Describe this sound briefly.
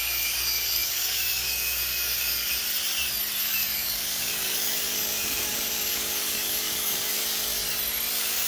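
Corded drill with an 80-grit Diablo sanding disc running against a hypalon inflatable-boat tube, grinding off old glue so the rubrail can be reglued.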